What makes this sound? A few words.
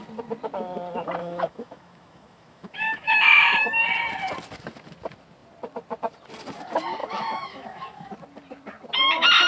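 chicken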